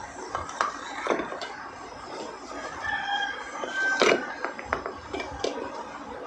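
Scattered faint taps and clicks of a clay pot and slate pieces being handled on a steel plate, the loudest a little after four seconds in. A rooster crows faintly in the background around the middle.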